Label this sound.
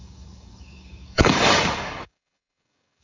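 shotgun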